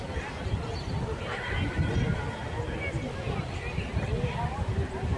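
Wind buffeting a phone's microphone in irregular low gusts, with faint distant voices in the background.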